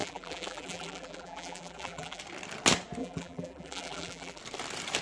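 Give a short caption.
White plastic courier mailer bag being crinkled and pulled open by hand.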